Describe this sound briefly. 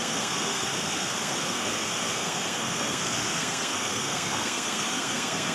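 Water of a stream rushing steadily over rocks, a constant loud hiss with no pauses.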